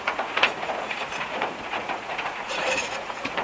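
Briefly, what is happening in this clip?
Freezing rain pattering on a camper van's roof: a steady haze of many small irregular ticks, with a few sharper knocks as a frying pan is handled and tipped onto a plate.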